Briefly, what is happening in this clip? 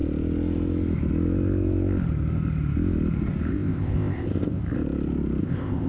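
Dirt bike engine revving hard and continuously, its pitch rising and falling over and over as the throttle is opened and closed.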